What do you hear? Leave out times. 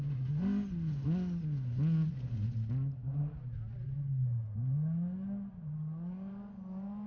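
Rally cars at speed on a gravel special stage, engines revving up and dropping back again and again through gear changes and lifts.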